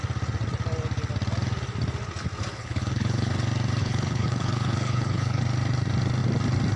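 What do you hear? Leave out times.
Small motorcycle engine running under way, a steady low sound with rapid firing pulses.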